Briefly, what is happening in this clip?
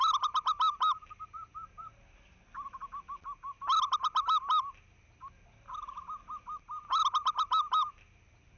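Zebra doves (perkutut) cooing in rapid staccato phrases of quick repeated notes.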